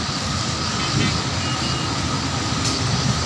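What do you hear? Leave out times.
Steady, even rumble of vehicles with a faint continuous hum and no distinct events.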